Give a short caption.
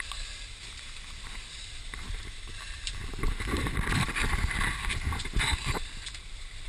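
Sounds inside a burning building.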